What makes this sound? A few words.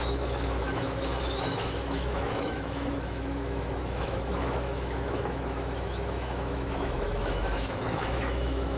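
engine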